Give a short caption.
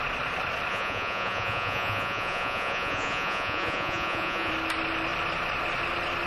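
Jelcz M121M city bus engine idling steadily, heard from inside the bus.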